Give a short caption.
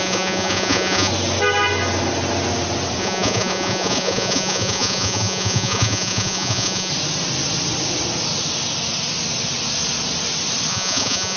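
Pressure-washer wand spraying water onto a foam-covered car, a loud steady hiss of spray.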